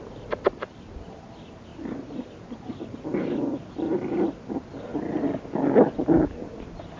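Maltese puppies making small growls, a run of short growls that grows louder toward the end. Two sharp clicks come about half a second in.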